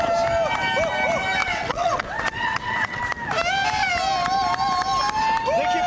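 A New Year fireworks display: many overlapping whistling fireworks, some held and some gliding up and down, over a spatter of sharp bangs and crackles, with crowd voices underneath.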